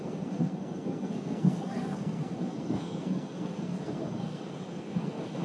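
Steady running noise of a New York City subway car, heard from inside the car, with faint voices under it.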